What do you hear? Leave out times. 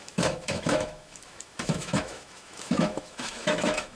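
Pieces of split firewood being set into a metal tent wood stove's firebox.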